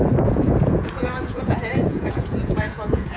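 Voices of people talking in the background, mixed with irregular low knocks and bumps.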